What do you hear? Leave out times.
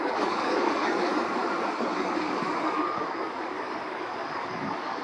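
Class 152 electric freight locomotive hauling a train of container wagons.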